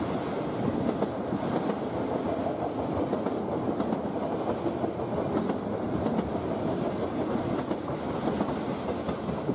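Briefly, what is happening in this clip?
Freight train of autorack cars rolling past close by: a steady rumble and clatter of steel wheels on the rails, with frequent clicks.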